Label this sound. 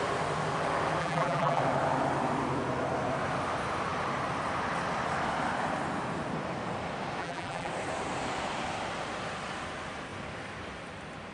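road traffic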